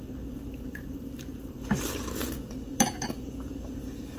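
Metal spoon clinking against a ceramic cereal bowl: a few light clinks about two and three seconds in.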